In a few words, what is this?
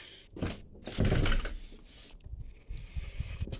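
door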